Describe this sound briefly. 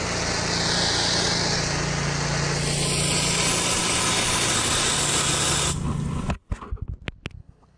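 Engine-driven pressure washer running with its wand spraying water onto brick pavers, a steady hiss over a low engine hum.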